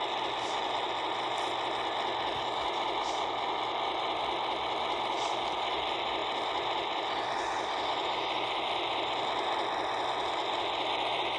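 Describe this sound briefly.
Laptop speakers playing a sound-sequencer track that repeats one explosion sample over and over, so fast that it blurs into a steady wall of noise.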